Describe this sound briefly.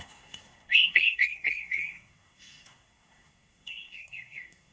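Common iora calling in short bursts of quick, repeated downslurred whistled notes, five phrases of about four to eight notes each, which the uploader presents as the iora's frightened alarm call. A few sharp knocks fall between the phrases.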